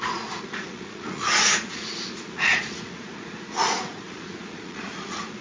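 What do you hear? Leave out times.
A man breathing hard from the exertion of burpees.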